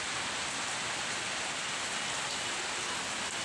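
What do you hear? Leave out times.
Steady rain falling, an even hiss with scattered small ticks of drops.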